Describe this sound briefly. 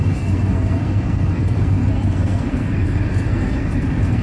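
A steady low mechanical rumble at a constant level, strongest in its lowest tones.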